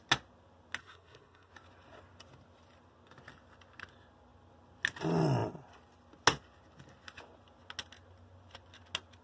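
Small plastic clicks and taps as the body shell and parts of a Tyco GP20 HO-scale model locomotive are handled and fitted by hand, with a sharper click a little before six and a half seconds in. A brief louder sound with a falling pitch comes about five seconds in.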